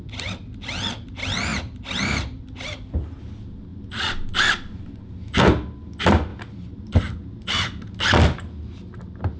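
Cordless drill-driver driving wood screws into plywood in about a dozen short bursts, the motor pitch rising and falling with each trigger pull; a few bursts are louder and sharper than the rest.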